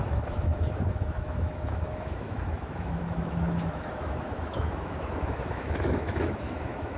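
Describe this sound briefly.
Busy city street traffic with vehicle engines running steadily.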